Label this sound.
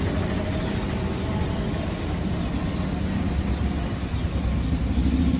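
traffic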